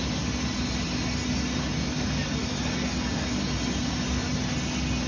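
Panel profile sanding machine running, its rotating brush heads of abrasive sanding strips working over drawer panels on the feed conveyor: a steady mechanical noise with a constant hum under it.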